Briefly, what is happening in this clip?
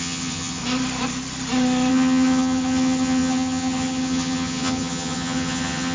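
Concrete poker vibrator running with a steady, high-pitched hum while it consolidates freshly poured concrete.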